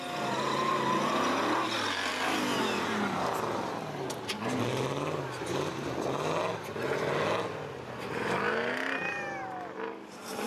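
Off-road race buggy engines revving up and down over and over, the pitch rising and falling every second or two.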